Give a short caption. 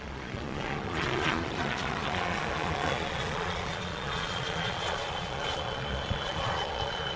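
Bombardier Challenger 300 business jet's twin turbofan engines landing.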